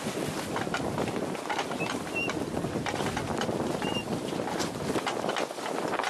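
Wind and a steady rushing noise on the deck of a tall sailing ship under way, with scattered sharp clicks and knocks and two short high squeaks, about two and a half and four seconds in.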